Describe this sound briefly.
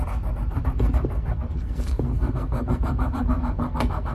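A metal bangle bracelet scratched rapidly back and forth against a hard surface in a scratch test for silver.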